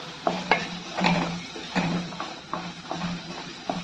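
A wooden spatula stirs green peas and spice powders frying in a stainless-steel kadai. It knocks and scrapes against the pan a little more than once a second, over the faint sizzle of the oil.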